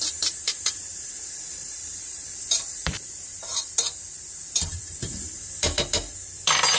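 Drained, parboiled rice being tipped from a perforated metal strainer into a non-stick pot: scattered clicks and knocks of metal against the pot, a few louder knocks past the middle, and a short rustling rush near the end.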